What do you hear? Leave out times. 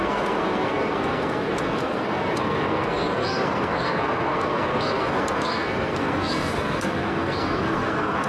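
Wood fire burning in a stainless-steel Winnerwell Nomad View tent stove, with scattered crackles and pops over steady background noise.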